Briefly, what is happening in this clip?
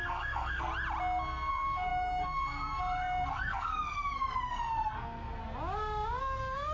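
Several emergency-vehicle sirens sounding at once.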